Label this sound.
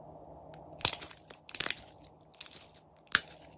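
slime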